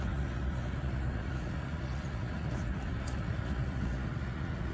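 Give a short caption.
Automatic tunnel car wash heard from inside a closed pickup cab: a steady low rumble with water and soap spray rushing over the glass and body, and a few light ticks.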